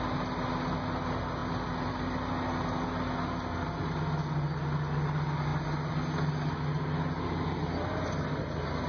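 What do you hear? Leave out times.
John Deere tractor's diesel engine running steadily, heard from inside the cab while driving.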